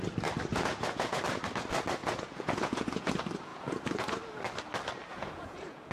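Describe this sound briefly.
Aerial fireworks going off.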